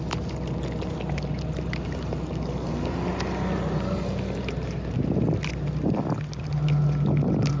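A husky licking whipped cream out of a small plastic cup, with quick wet licking clicks, over the steady low hum of a car.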